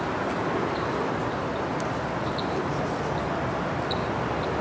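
Steady outdoor background hiss with a few faint, short high chirps spread through it, and one sharp click near the end.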